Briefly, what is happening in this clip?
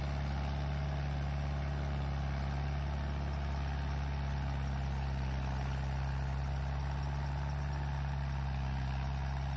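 New Holland TD80 tractor's diesel engine running steadily under load as it pushes mud with its front blade.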